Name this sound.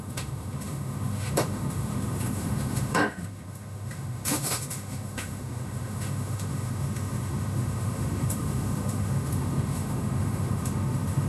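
kitchen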